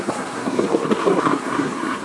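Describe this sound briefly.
Wind buffeting the microphone on the deck of a sailing yacht under way, with the rush of water along the hull.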